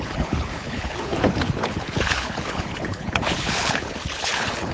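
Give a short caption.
Wind buffeting the microphone over choppy lake water, with splashing as a swimmer in a drysuit kicks and hauls himself up onto a Vibe Shearwater sit-on-top kayak.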